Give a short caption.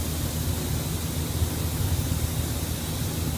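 Automotive paint spray gun hissing with compressed air as it lays down paint. The hiss breaks off briefly several times as the trigger is let go between passes, over a steady low hum.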